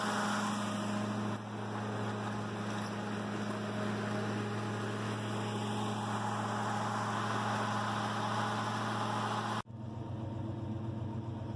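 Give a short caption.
1980 Chevrolet 454 big-block V8 idling steadily shortly after a frigid cold start.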